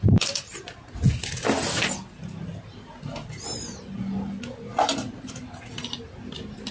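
Light knocks, clicks and rustles from handling a small transformer on its metal bracket and its connecting wires during soldering, the loudest a knock just under half a second in. A short high chirp sounds about three and a half seconds in.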